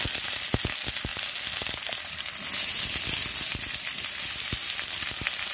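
Chopped onions frying in hot oil in a kadai: a steady sizzle with small crackling pops, stirred by hand. The sizzle grows louder a little under halfway through.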